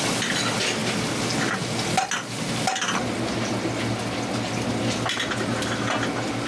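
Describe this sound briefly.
Oil sizzling as breaded cutlets deep-fry in a large pot and food fries in a wok over a gas flame, with a metal utensil clattering and scraping against the pans. A steady low hum runs underneath.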